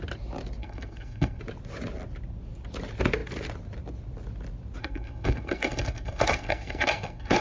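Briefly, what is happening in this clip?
Plastic clamshell VHS case and cassette being handled: scattered clicks and rustling.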